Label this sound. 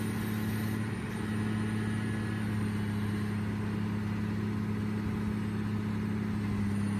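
loader engine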